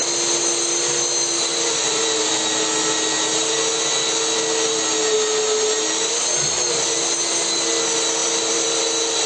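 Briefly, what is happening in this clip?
Portable handheld band saw cutting through a steel ring blank clamped in a vise, its motor running steadily under load.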